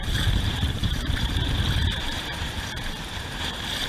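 Wind buffeting the microphone over shallow surf washing around the legs, a low rumble that is heaviest in the first two seconds and then eases.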